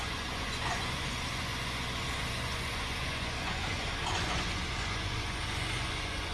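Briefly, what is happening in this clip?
Garbage truck's diesel engine running steadily at a distance, with sharp clanks and knocks from time to time as it works through the kerbside bins.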